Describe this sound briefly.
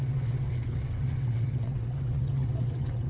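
A boat engine running steadily with a low, even drone.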